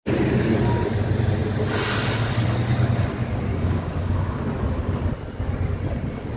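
Police patrol car's engine running as the car pulls away past at low speed, with a brief hiss about one and a half seconds in.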